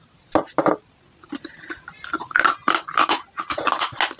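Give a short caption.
Slate pencils and slate pieces being bitten and chewed close to the microphone.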